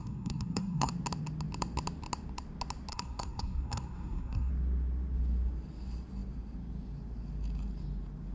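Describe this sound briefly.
Fingernails tapping and scratching on a white ceramic bowl held close to the microphone.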